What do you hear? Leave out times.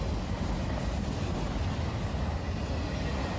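Freight train's diesel locomotive horn blowing for a grade crossing.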